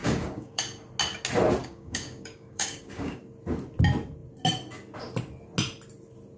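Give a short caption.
Metal spoon and fork clinking and scraping against a ceramic bowl of noodles and rice, in irregular short clicks, with chewing and eating sounds in between.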